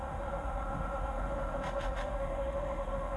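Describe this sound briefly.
An HO scale model F7 diesel locomotive's Soundtraxx DCC sound decoder playing a steady diesel engine drone as the model runs along the track.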